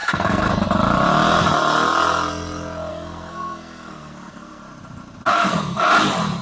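Yamaha TT-R250's air-cooled single-cylinder engine catching on the electric starter on a cold start with choke, running fast and then dropping in pitch as it settles toward idle. Two short loud bursts come near the end, then it idles with an even beat.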